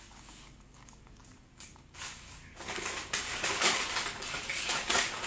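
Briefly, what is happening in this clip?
A baby monkey biting and chewing a plum close to the microphone.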